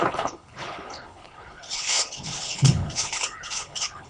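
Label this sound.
knife scraping stone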